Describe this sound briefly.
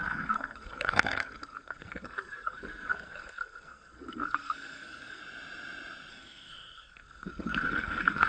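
Scuba diver breathing through a regulator, recorded underwater.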